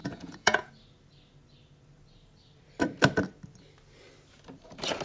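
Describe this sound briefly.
Three short bursts of clattering clicks and knocks from plastic and metal parts of a bean-to-cup espresso machine being handled.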